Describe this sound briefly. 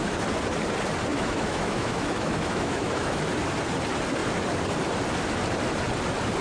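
A steady, even hiss with no change or events in it.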